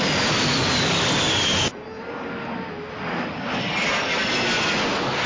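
A-10 Thunderbolt II's twin turbofan engines whining as the jet flies overhead: a loud rush with a high whine falling in pitch, then an abrupt cut about one and a half seconds in to a quieter, steady whine that cuts off again near the end.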